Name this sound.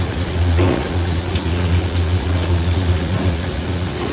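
frying oil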